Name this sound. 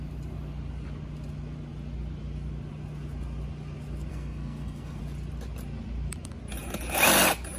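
power tool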